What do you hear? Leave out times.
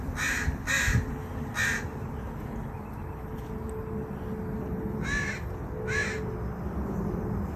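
Crow cawing.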